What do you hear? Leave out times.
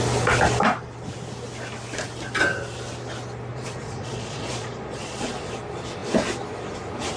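Fabric rustling as a pop-up cat bed is handled and folded.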